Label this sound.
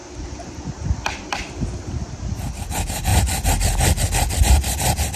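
grater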